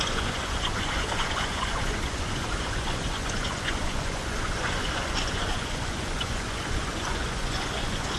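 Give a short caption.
Sea water lapping and trickling among the rocks of a breakwater, a steady wash of noise with a deep rumble underneath.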